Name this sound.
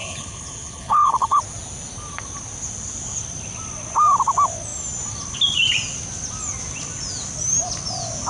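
dove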